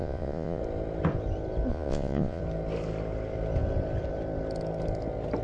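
A small engine on the fishing boat running steadily at an even pitch. Two sharp knocks come through it about one and two seconds in.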